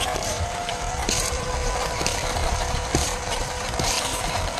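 Electric motor and gearbox of an RC off-road crawler whining steadily as it drives, with a few faint ticks.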